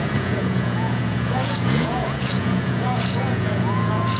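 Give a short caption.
Engines of several battered compact demolition-derby cars running and revving, the pitch swelling up and down a few times, over the chatter of a crowd.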